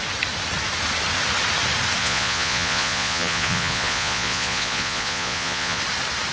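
Steady hiss of outdoor background noise, with a few faint ticks and soft low thuds scattered through it.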